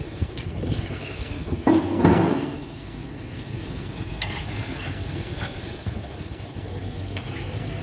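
Marinated chicken pieces sizzling on a smoking charcoal grill grate while a long metal paddle pushes and scrapes them across the grate, with a few sharp clicks. A louder rush of noise comes about two seconds in.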